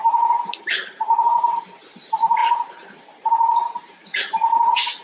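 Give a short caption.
Forest birds calling: scattered chirps.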